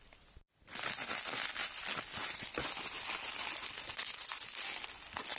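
Plastic bubble wrap crinkling and crackling as hands handle and unwrap bubble-wrapped packages, beginning about half a second in after a brief quiet moment.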